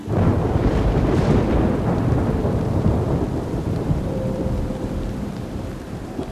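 A loud thunderclap about half a second in, rumbling on and slowly fading over heavy, steady rain.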